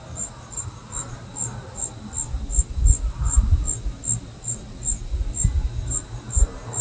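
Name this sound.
cricket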